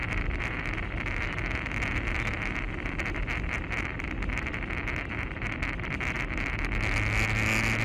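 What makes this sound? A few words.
car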